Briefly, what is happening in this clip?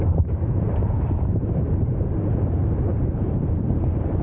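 Steady low rumble of wind buffeting the microphone of a camera riding along on a moving electric bike.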